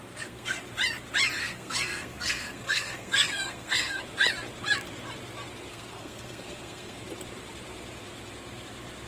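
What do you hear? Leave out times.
An animal's short, high cries in quick succession.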